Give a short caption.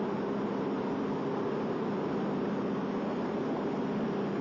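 Radial piston engines of a four-engine World War II bomber droning steadily in flight, a loud, even hum with several held tones.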